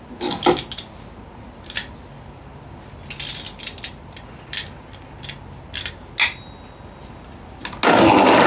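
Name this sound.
disc sander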